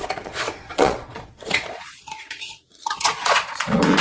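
Unboxing a small cardboard box and the plastic bag inside: scattered rustles and light knocks, a brief near-quiet gap a little after two seconds in, then more rustling near the end.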